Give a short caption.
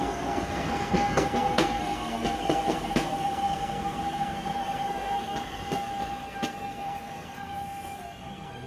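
Electric commuter trains at a platform. First one runs through at speed with rumbling and wheel clatter.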